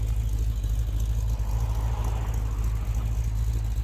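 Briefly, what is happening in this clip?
1957 Chevrolet Bel Air's fuel-injected engine idling steadily.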